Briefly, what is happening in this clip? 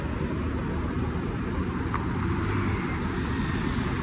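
City street traffic.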